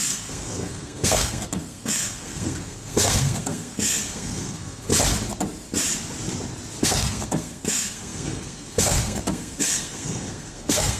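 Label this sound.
envelope machine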